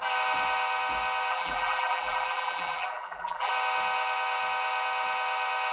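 Diesel locomotive air horn sample played by the Walthers DCC sound decoder in an HO scale CSX Dash 8-40B model, through the model's speaker. It sounds two long, steady blasts with a short gap between them, the second blast the longer.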